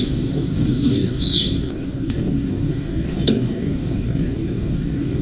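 Steady low rumble of a wood lathe, which starts turning the grey alder vase again about two seconds in, bringing back a faint high motor whine. A short falling squeak comes just before it starts, and there is one light click later.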